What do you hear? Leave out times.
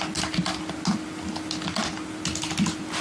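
Typing on a computer keyboard: quick, irregular keystroke clicks, fairly faint, over a faint steady hum.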